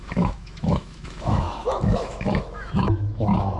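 A black pig grunting, a string of short separate grunts.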